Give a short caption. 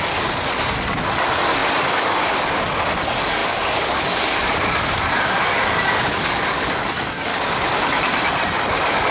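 Freight train cars rolling past at speed close by: a steady rumble and clatter of steel wheels on the rails.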